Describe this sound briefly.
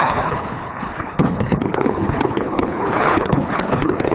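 Aerial fireworks display: shells bursting one after another without a break, with many sharp bangs and dense crackling from the stars.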